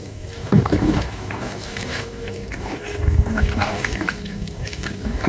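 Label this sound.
kayak paddle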